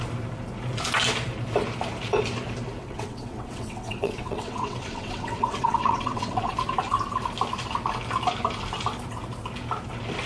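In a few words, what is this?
pouring liquid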